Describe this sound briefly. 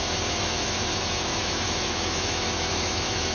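Compressed-air cup spray gun hissing steadily as it atomizes ceramic glaze onto a pot, with a steady low hum underneath.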